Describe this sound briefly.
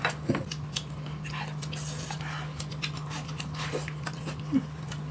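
Chopsticks and spoons clinking against bowls and plates at a meal table.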